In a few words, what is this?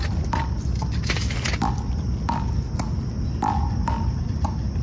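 animal call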